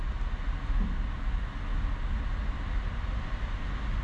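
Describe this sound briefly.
Indian Railways passenger train running, heard from inside the coach: a steady, deep rumble of wheels and running gear.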